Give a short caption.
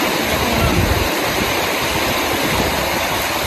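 Steady rush of flowing river water, with wind rumbling on the microphone.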